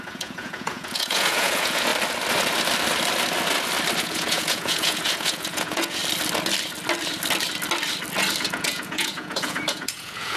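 Hundreds of small sea snail shells clattering as they are tipped and pushed with a spoon out of a metal bowl onto a sheet. The rattle of shells becomes a dense, continuous clatter about a second in and thins out to scattered clicks near the end.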